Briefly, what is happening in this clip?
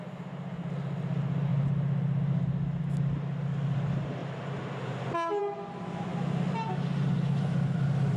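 Convoy of diesel locomotives (Class 68, Class 37 and two Class 57s) running light: first a steady low engine drone as they approach.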